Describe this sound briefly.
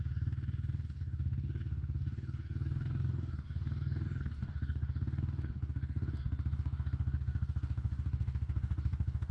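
Honda CRF110F pit bike's small single-cylinder four-stroke engine running at a steady, low engine speed with an even pulse while the bike is ridden slowly.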